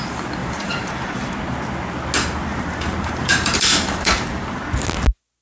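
Handling noise on a phone's microphone: a low steady room hum, then from about two seconds in a run of rubs, clicks and knocks as the phone is picked up and moved, loudest near the end. The sound cuts off abruptly for about half a second, with one last click.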